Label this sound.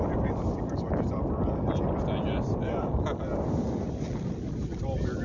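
wind noise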